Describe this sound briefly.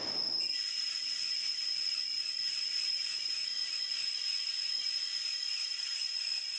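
CP class 1900 diesel-electric locomotive running on the line, heard from beside its body.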